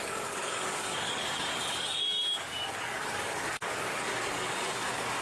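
Steady outdoor street noise: road traffic and general urban hubbub, with a brief dropout about three and a half seconds in.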